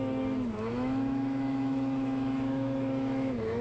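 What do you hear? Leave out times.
Mountain snowmobile's two-stroke engine held at high revs under heavy load in deep powder.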